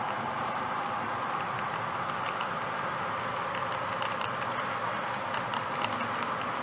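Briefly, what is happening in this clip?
HO-scale model trains running on the track: a steady motor whir with light ticking.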